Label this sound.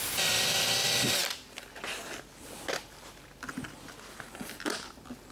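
power drill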